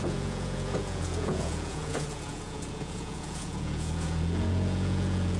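Off-road vehicle's engine running at low revs as it crawls through dense brush, getting louder about four seconds in. A few light knocks sound in the first half.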